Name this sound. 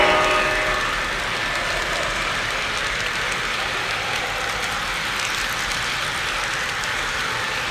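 model train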